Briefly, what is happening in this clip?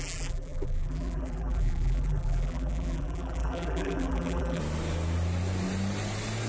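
Mercedes-Benz 1620 truck's turbodiesel engine pulling through the gears, heard from inside the cab, its pitch climbing and dropping back at each shift. The turbo, fitted with a comb in its intake to make it sing, gives a whistle that falls in pitch each time the throttle lifts, several times over.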